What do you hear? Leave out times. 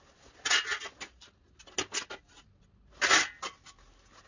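Sheet-steel panel being bent by hand over a steel pipe: scattered metallic clanks and ticks as the sheet and gloves shift on the pipe.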